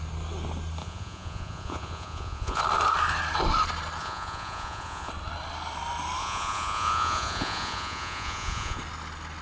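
A radio-controlled car's motor whines and rises in pitch as the car speeds up, over a steady low rumble. A burst of loud knocks and clatter comes about two and a half seconds in.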